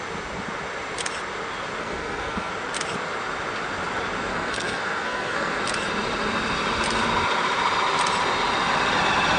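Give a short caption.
Yellow museum tram running along the track, growing louder as it comes closer, with a squealing whine near its loudest and a few sharp clicks.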